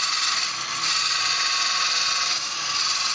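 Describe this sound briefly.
Makita CC301D 12-volt cordless glass and tile cutter with its water-fed blade grinding through a thin glass bottle.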